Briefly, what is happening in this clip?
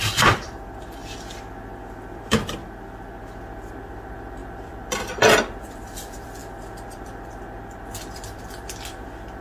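Kitchen knife cutting onions on a plastic cutting board.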